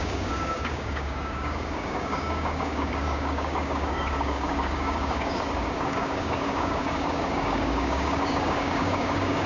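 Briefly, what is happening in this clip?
Heavy earthmoving machinery at work: diesel engines running steadily with the clanking and squealing of steel tracks.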